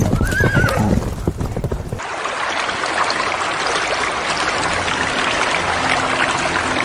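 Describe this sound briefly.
A herd of horses galloping, hooves pounding the ground in a rapid uneven patter.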